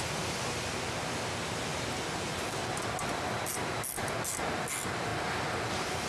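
Light clicks and clinks of a hand tool against a pump's metal coupling guard and its fasteners as the guard is secured, bunched about two and a half to four and a half seconds in and again near the end, over a steady hiss.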